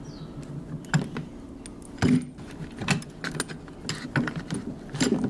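Metal clinks and knocks as coil spring compressors are unhooked from the coil spring of a reassembled MacPherson strut, with one sharper knock a little over two seconds in.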